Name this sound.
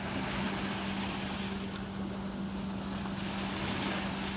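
waves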